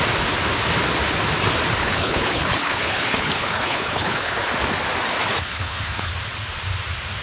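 Steady outdoor wind noise: a rushing hiss over a low rumble of wind buffeting the microphone. The hiss thins abruptly about five and a half seconds in while the rumble carries on.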